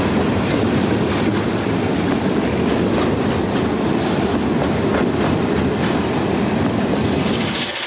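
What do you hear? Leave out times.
Diesel-electric locomotives working hard with a train: a steady heavy engine drone with wheel-on-rail clatter.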